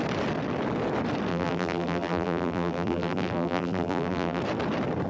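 Heavy wind buffeting the microphone of a camera carried on a riding motorbike, a dense steady rush, with the bike's running and road noise underneath.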